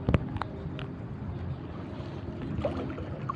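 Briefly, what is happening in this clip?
Shallow seawater sloshing and trickling around rocks as someone wades and picks through them by hand.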